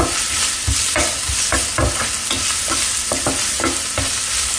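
Grated ginger and garlic sizzling in hot oil in a nonstick frying pan, stirred with a wooden spatula that scrapes and taps against the pan a few times a second.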